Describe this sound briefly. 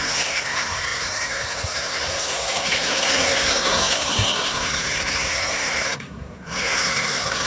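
Electric motor and gear drive of an HSP Kulak RC rock crawler running as it crawls over gravel and dirt.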